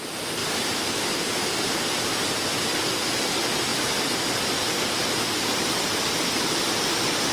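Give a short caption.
Small river cascading over large boulders.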